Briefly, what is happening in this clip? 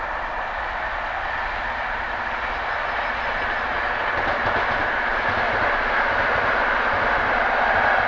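Locomotive-hauled passenger train running along the line, its wheels rumbling on the rails.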